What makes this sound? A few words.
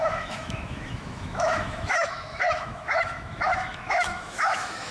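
dog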